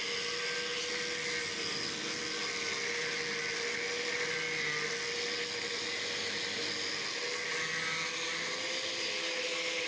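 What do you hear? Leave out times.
Electric angle grinder running steadily with a whine that wavers slightly under load, its disc grinding a wooden plank surface flat with a gritty rasp.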